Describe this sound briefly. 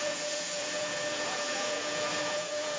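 K45-1325 CNC router's spindle running and milling a carved pattern into a wood panel: a steady high whine made of several fixed tones over a constant hiss of cutting.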